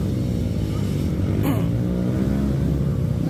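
Yamaha WR155 single-cylinder four-stroke dirt bike engine running under way, its pitch rising and falling with the throttle.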